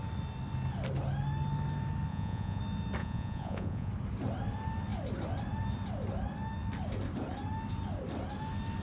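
Electric hydraulic pump motor of a dump trailer whining steadily as the tailgate lowers. Its pitch dips sharply and recovers twice in the first half, then six times in quick succession, about every three-quarters of a second, through the second half.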